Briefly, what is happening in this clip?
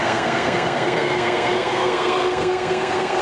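An electric commuter train pulling away and gathering speed, its traction motors giving off an inverter whine of several tones that slide in pitch, one falling and one rising.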